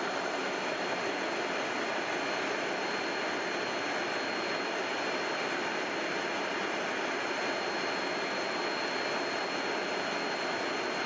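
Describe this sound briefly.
Steady cockpit noise of an Embraer Phenom 100 in the climb: its two Pratt & Whitney PW617F turbofans and the rush of air over the airframe, with a thin steady high whine above it.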